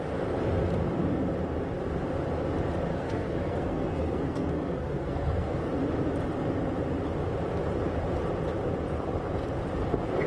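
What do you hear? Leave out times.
Toyota 4Runner's engine running at crawling speed as the truck creeps along a rocky trail.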